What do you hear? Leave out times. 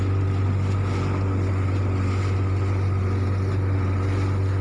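Pongrass Surfmaster runabout under way, its motor running at a steady cruising speed as a constant low drone, with wind on the microphone and water noise from the hull.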